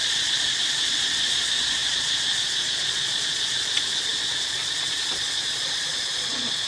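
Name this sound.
insects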